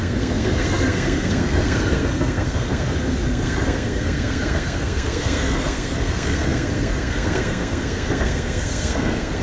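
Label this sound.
freight train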